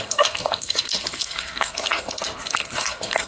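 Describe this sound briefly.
A puppy lapping milk from a steel bowl: a rapid, continuous run of wet clicking laps.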